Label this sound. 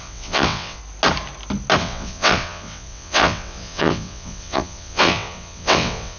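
knife chopping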